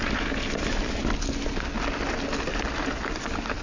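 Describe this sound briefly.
Giant Trance 29 mountain bike ridden fast down dirt singletrack: a steady rush of wind over the microphone and tyre noise, with frequent sharp knocks and rattles as the bike hits bumps and roots.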